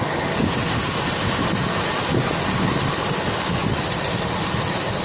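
Pantograph engraving machine's spindle motor running with a steady high whine, with a few soft knocks from the stylus arm being moved over the templates.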